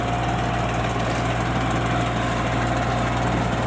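Farm tractor engine running steadily while hauling a loaded sled of rice sacks through a flooded field, with an even drone that holds level.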